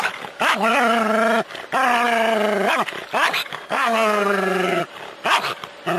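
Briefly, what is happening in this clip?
Terrier barking and howling at a snake.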